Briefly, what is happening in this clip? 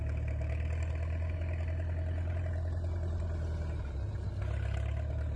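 Birds chirping.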